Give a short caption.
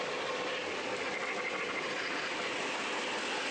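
O-gauge three-rail model trains running on the layout.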